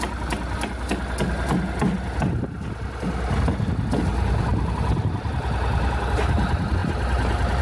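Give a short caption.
Honda NC700X's parallel-twin engine idling steadily.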